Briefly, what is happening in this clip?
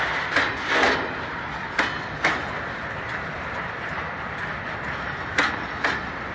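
Freight train of tank wagons rolling past close by: a steady rumble of wheels on rail.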